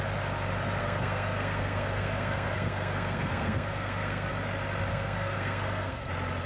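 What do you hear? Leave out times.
T-40AP tractor's air-cooled four-cylinder diesel running steadily under load while it drags a steel rail leveller across the field.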